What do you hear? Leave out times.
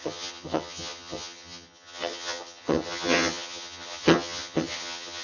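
Clear plastic packaging wrap crinkling and rustling as it is pulled off a new foil machine by hand.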